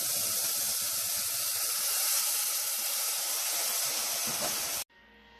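Sliced mushrooms and freshly added canned diced tomatoes sizzling in hot sesame oil in a metal pot: a steady hiss that cuts off abruptly about five seconds in, leaving a faint steady hum.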